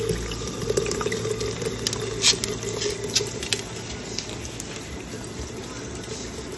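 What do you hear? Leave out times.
Small pet water fountain running: water bubbling and splashing steadily from its spout into the bowl over a low steady hum.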